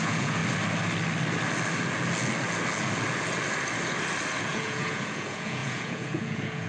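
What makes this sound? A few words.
airplane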